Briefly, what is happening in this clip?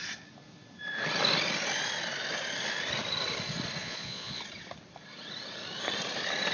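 Small electric motor and drivetrain of a 1/18-scale Latrax Rally RC car whining, its pitch rising and falling with the throttle, as the car drifts on asphalt on rear tyres wrapped in electrical tape.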